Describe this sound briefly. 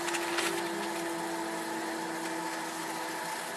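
Cloth rubbing over the leather and metal of a WW1 M1915 pickelhaube during cleaning.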